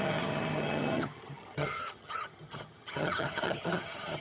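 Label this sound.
cordless drill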